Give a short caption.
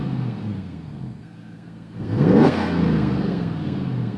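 5.3L V8 of a 2009-13 GM Silverado/Sierra 1500 through a Flowmaster FlowFX cat-back exhaust with a straight-through muffler.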